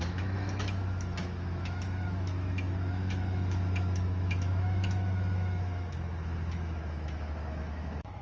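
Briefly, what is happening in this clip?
Wheel loader's diesel engine running hard under load as it digs and lifts dirt, a steady low drone with a wavering whine over it and scattered sharp clicks and knocks.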